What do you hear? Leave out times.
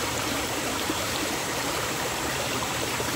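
Small rocky stream flowing over stones and a low ledge in a little cascade: a steady rush of running water.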